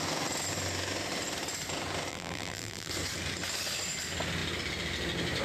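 Jackhammer breaking up concrete: a continuous, rapid hammering.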